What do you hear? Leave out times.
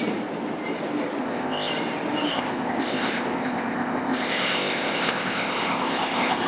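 Two Class 47 diesel-electric locomotives hauling a train slowly past, their engines running under load.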